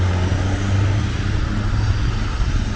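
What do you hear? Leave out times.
A car's engine passing and pulling away.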